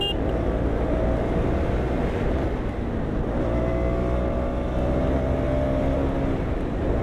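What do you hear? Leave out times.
A KTM Duke 200's single-cylinder engine runs under way, its note rising repeatedly as the bike accelerates.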